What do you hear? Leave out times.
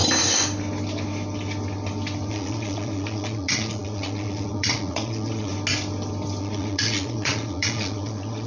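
A spoon clinking and scraping against a glass mixing bowl while stirring raw chicken pieces with dry seasoning.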